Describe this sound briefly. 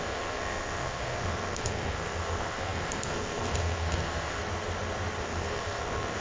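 Scattered light clicks of a computer mouse and keyboard, some in quick pairs, over a steady low electrical hum.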